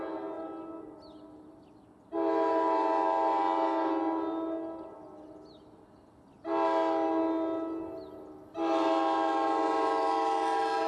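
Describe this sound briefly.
Train horn on an NJ Transit locomotive sounding the grade-crossing signal.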